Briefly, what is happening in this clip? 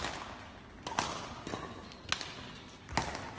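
Badminton rackets striking a shuttlecock in a doubles rally.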